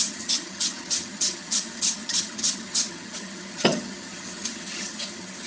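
Hand-pump kitchen spray bottle spritzing water onto freshly baked thin lavash to keep it from drying out and turning brittle: a quick series of about a dozen sprays, three or four a second, over the first three seconds. A single knock follows about four seconds in, over a steady low hum.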